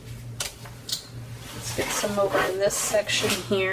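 Indistinct voice sounds with no clear words, over a few faint scrapes and clicks of modeling paste being spread through a stencil with a plastic applicator.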